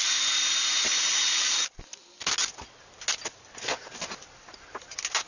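Cordless drill boring a hole through a fan's black support post, running steadily for about two seconds and then stopping; a few sharp clicks and knocks follow as the parts are handled.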